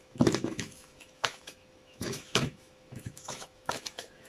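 A deck of divination cards being handled by hand: a card laid on the table, then the deck shuffled, with an irregular series of short card flicks and taps, about ten in all.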